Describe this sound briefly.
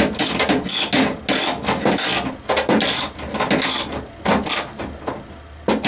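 Ratchet wrench clicking in repeated quick bursts as the bolts on an evaporator fan motor mount are worked loose.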